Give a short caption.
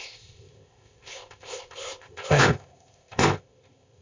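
Cordless drill running into wood: a few short trigger bursts.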